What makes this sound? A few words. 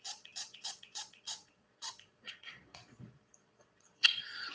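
spray bottle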